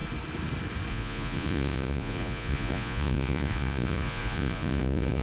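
Radio-controlled scale Bell 412 helicopter running with its rotors at flying speed, a steady high whine over the rotor noise. From about three seconds in, as it lifts off the pad into a hover, a gusty low rumble grows louder and peaks near the end.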